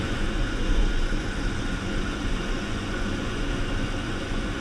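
Steady propeller-engine drone and wind rush inside a skydiving jump plane's cabin with the jump door open.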